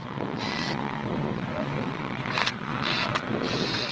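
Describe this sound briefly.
Loud, steady engine and wind noise outdoors.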